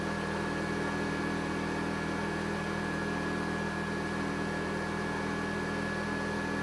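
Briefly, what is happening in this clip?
A 1960 Hoover Convertible Model 31 upright vacuum cleaner running steadily on carpet.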